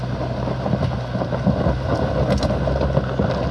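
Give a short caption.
Toyota Tacoma pickup's engine running steadily at low revs while the truck works its way over a steep off-road hill. Scattered sharp clicks and crunches of tyres on rock sound throughout.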